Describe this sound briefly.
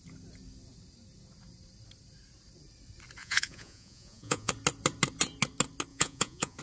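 Metal chopsticks beating eggs in a stainless steel bowl.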